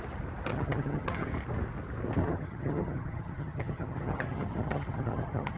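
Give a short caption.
Fireworks display bursting: many sharp bangs in irregular quick succession over a continuous low rumble.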